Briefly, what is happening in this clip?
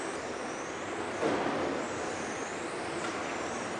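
Several 1/10-scale electric RC touring cars racing on carpet: high motor whines rise and fall as the cars speed up and slow for corners, over steady tyre noise.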